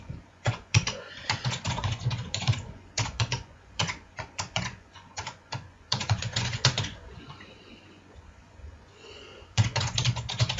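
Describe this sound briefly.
Typing on a computer keyboard: runs of quick keystrokes broken by short pauses.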